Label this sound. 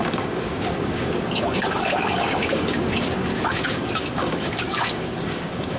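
oil filter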